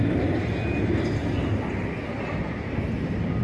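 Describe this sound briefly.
Tracked demolition excavator's diesel engine running as its grapple works through a debris pile.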